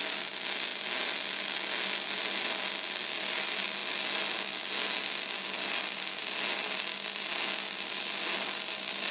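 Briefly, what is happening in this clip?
MIG welding arc laying a bead on a metal plate, a steady, even crackle with sparks flying.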